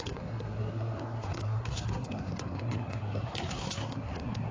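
Lincoln Town Car's 4.6-litre V8 idling steadily through straight pipes with no mufflers, a low even hum. Footsteps crunch on gravel now and then.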